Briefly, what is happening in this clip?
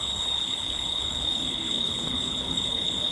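Night insects trilling.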